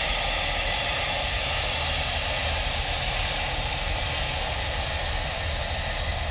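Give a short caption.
Boeing 757's twin jet engines running at low power as the airliner rolls past and away along the ground: a steady jet hiss and whine that fades gradually as it recedes.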